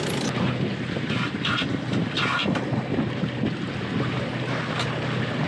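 Wind buffeting the microphone over the rush of water along the hull of a sailboat under way, with a few short squeaks about one and a half to two and a half seconds in.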